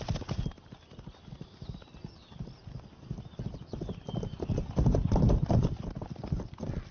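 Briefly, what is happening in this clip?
Racehorse galloping on a dirt track, a rapid drumming of hoofbeats.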